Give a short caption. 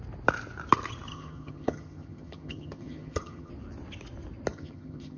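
Pickleball paddles striking a plastic pickleball in a fast volley exchange: about six sharp pops, some with a brief ring.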